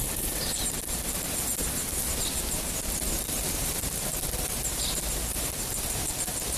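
A flock of Eurasian tree sparrows feeding on scattered seed: many small quick ticks and rustles of pecking in the seed, with a few short faint chirps.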